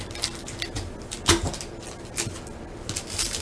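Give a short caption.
Foil wrapper of a Panini Select football card pack being handled, torn open and crinkled as the cards are pulled out.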